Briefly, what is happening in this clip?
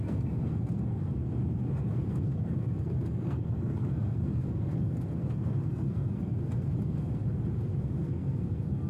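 Jet airliner landing, heard from inside the cabin.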